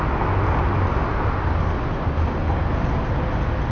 Śródmieście, Gdańsk, Polska - Bridge
City sounds recorded from a recently rebuilt bridge. Recorded with Zoom H2n.